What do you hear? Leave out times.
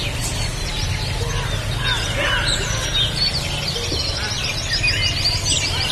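Several small birds chirping and calling, faint.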